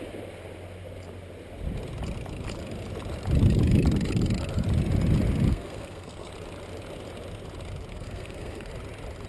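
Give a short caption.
Wind rumbling on an action camera's microphone.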